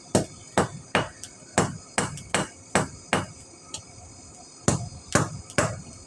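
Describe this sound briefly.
Hand hammer forging a chisel (tatah) on a small round steel anvil.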